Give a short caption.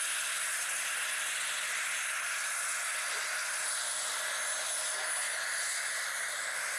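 Small gas-turbine engine of a large radio-controlled Bell 412 model helicopter running, a high steady whine over a loud rushing hiss.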